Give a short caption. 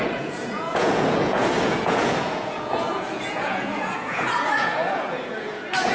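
Spectators shouting and calling out in a large echoing hall.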